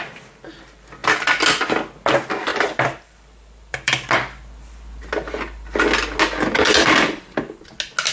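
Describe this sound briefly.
Hard plastic toy pieces and their packaging being handled, clattering and knocking against each other in irregular bursts.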